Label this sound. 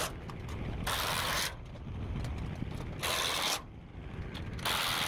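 impact driver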